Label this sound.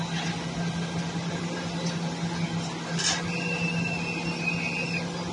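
refuse truck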